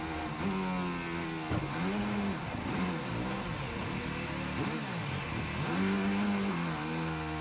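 Onboard sound of a Lotus Formula 1 car's turbocharged V6 engine at racing speed. Its pitch climbs through quick upshifts, then falls and rises again several times as the car brakes and accelerates.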